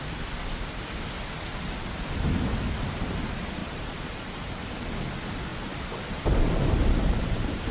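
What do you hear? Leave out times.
Steady rain with thunder rumbling in several times.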